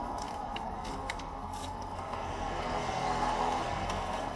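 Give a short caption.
Hand tools, a ratchet and socket, working the intake manifold bolts: scattered light metallic clicks over steady workshop noise.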